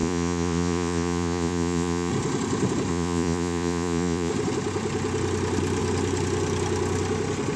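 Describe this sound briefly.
Diesel engine of a Massey Ferguson tractor running a tractor-mounted Satnam 650 mini combine harvester.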